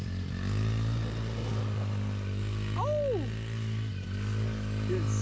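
Yamaha Raptor 90 ATV's small four-stroke single-cylinder engine running at a steady speed, with a short rising-and-falling whoop about halfway through.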